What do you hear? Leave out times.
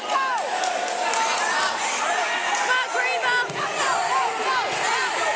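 Many overlapping voices of spectators and coaches calling out during a wrestling bout, with scattered thumps.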